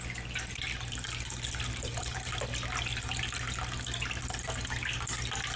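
Small ceramic tabletop fountain running: a thin stream pours from the bottle's spout into the water-filled bowl, trickling and splashing with many small irregular spatters. Underneath is a low steady hum from its tiny recirculating pump.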